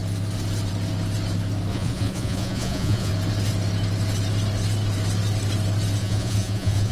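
Tractor engine running steadily under load while pulling a spring-tine cultivator over frozen ground, heard from inside the cab: a constant deep drone with a thin steady whine above it and a mechanical rattle throughout.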